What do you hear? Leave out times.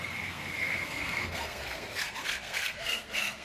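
Electric motor and gears of a remote-control toy dump truck whining steadily as it drives across a wooden floor, the pitch sagging and rising a little with its speed.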